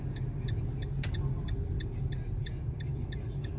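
A car's engine and tyres on a wet road, rumbling steadily as heard from inside the cabin. Light ticks come throughout at about three a second, and one sharper click comes about a second in.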